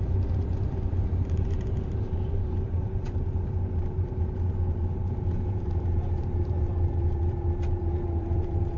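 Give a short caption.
A car in motion at road speed: a loud, steady low rumble of road and engine noise with a droning tone.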